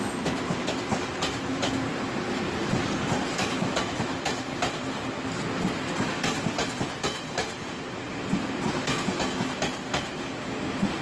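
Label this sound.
train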